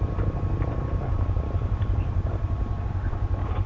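Bristol Venturi 500 adventure motorcycle running steadily at low speed on a dirt descent, heard as a low rumble mixed with wind noise on the helmet microphone.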